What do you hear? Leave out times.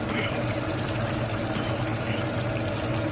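Eating sounds at a table: scattered small clicks and ticks as crab shell is picked apart by hand, over a steady background hum.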